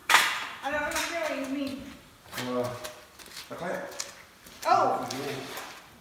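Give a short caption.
Mostly people talking back and forth.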